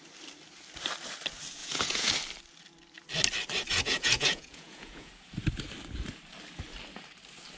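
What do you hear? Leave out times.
Hand pruning saw cutting through a leafy tree branch in fast back-and-forth strokes, in two spells.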